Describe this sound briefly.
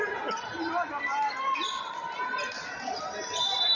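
Basketball being dribbled on a hardwood gym floor, low thuds amid the talk and calls of spectators and players in the gym.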